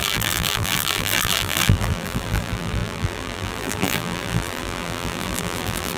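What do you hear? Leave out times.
Improvised bow saw, a saw blade strung on a bent green sapling, cutting through a thin green sapling in quick back-and-forth strokes.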